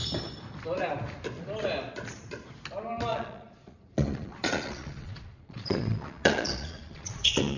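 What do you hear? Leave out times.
Indoor pickleball play: repeated short knocks of paddles hitting the plastic ball and the ball bouncing on a hardwood gym floor, scattered irregularly, with indistinct voices in a large, hard-walled gym.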